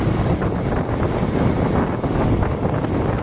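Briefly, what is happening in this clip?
Steady wind noise buffeting the microphone of a motorcycle moving at road speed, with a rushing road and engine rumble beneath.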